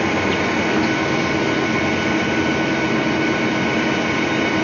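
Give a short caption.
A CLAAS Lexion 7500 combine running, heard from inside the cab: a steady machine hum with several held tones.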